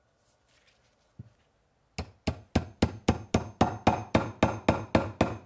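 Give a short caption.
Pfaff sewing machine stitching thick leather for a chair sling.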